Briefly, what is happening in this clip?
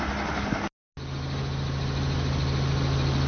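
Light helicopter's engine and rotor running.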